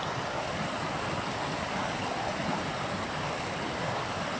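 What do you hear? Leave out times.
A shallow, rocky stream rushing steadily over stones.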